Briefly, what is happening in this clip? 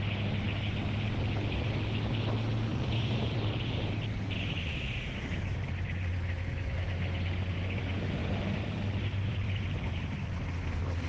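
Kawasaki Z750 motorcycle engine running steadily under way, with wind rushing over the microphone.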